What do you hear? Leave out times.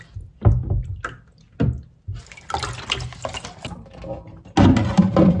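Clear plastic Brita pitcher and its filter cartridge being handled and fitted.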